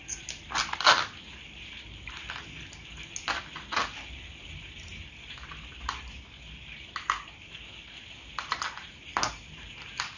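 Small pliers working a steel paper-clip wire as it is bent into a hook: a scatter of faint, sharp metal clicks and scrapes, the loudest about a second in.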